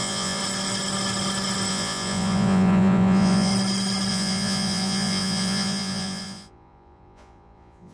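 A machine running loud and steady, a hum under a high whine, that stops abruptly about six and a half seconds in, leaving only faint background sound.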